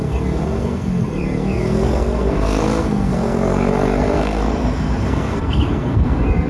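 Audible pedestrian-crossing signal giving its bird-call sound: pairs of short falling chirps repeating about every one and a half seconds, the cue that the crossing is open to walk. Under it runs steady road traffic, with a vehicle's engine rising in pitch near the middle as it pulls away.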